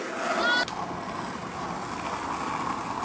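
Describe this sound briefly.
Skateboard tricks.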